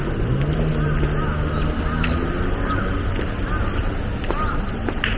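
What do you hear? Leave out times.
Bird calls, of a kind the tagger files under crows, over a steady low rumble of city background.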